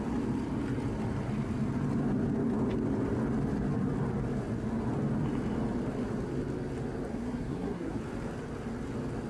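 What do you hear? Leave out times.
Steady low rumble of distant vehicles, swelling and fading slowly.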